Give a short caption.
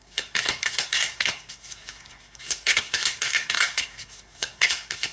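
A deck of oracle cards being shuffled by hand: four bursts of quick, crisp card snaps with short pauses between.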